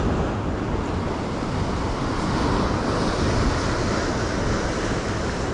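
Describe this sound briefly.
Sea surf washing over rocks with wind buffeting the microphone, a dense steady rush.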